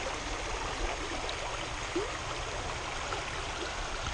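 Shallow stream running over rocks, a steady rush of water.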